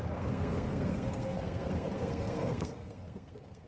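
Heavy rain on a moving car, heard from inside the cabin, over a steady road rumble. A single sharp click comes a little before three seconds in, and the sound then drops for the last second.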